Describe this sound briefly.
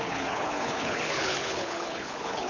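Pack of late model stock cars racing around the track, several engines sounding at once, their pitch sliding up and down as the cars pass.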